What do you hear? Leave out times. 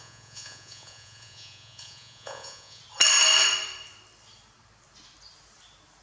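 A ceramic plate knocking and clinking on a tiled floor as a monkey handles it, with a few light ringing knocks.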